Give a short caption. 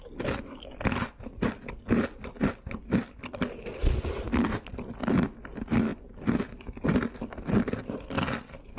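Crunchy chocolate cereal chewed close to the microphone, starting with a filled cereal pillow bitten off a wooden spoon.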